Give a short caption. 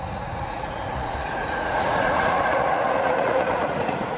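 JR Freight container train passing, hauled by an EF66 electric locomotive.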